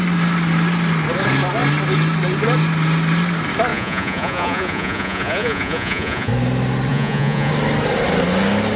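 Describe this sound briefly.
A 4x4's engine revving hard under load as the vehicle climbs a steep mud slope.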